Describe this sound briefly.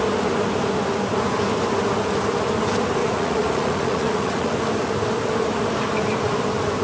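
Honey bees buzzing en masse around an open hive: a dense, steady hum of many bees at once.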